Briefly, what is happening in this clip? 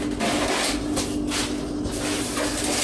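Small utility knife cutting packing tape along the seam of a foam shipping box: faint scratchy scraping with a few short clicks.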